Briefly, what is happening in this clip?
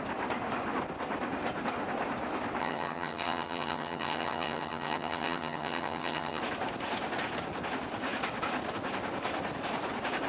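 Steam-hauled train running, heard from a carriage window: a steady rumble and rattle of the locomotive and coaches on the rails.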